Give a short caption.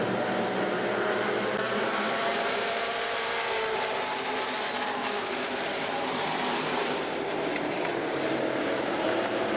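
Several dirt-track stock cars racing under power, their engines blending into a steady, loud drone.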